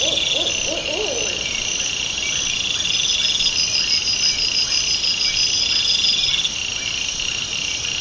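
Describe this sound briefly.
Night insects chirring steadily in a repeating pulse throughout.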